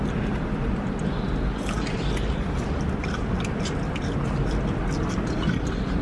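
Steady low rumble with scattered small clicks and rustles of takeout food being handled and eaten.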